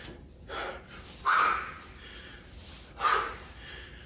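A man breathing hard through a set of bodyweight squats, with a short, sharp exhale on each rise from the squat, about every one and a half to two seconds.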